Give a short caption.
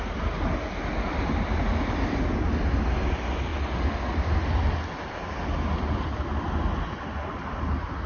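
Railway wheels squealing on the track as rail vehicles move through a freight yard: several thin, high, wavering squeal tones over a heavy low rumble.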